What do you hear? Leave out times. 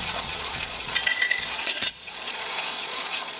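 Lab stirred-ball mill grinding cacao nibs: the balls of grinding media rattle and clatter continuously as the agitator churns them through the nibs in the pot.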